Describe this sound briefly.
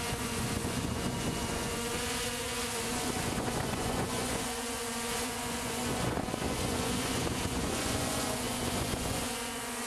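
Walkera Tali H500 hexacopter's electric motors and propellers humming steadily, recorded on board the aircraft.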